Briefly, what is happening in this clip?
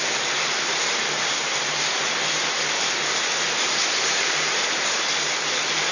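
Steady rain pattering on a cruise ship's mostly metal balcony and railing, a dense spatter with a rattling quality, over a low steady hum.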